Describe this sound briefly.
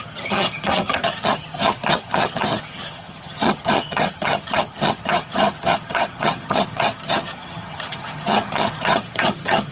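Coconut being scraped on a hand-cranked coconut scraper.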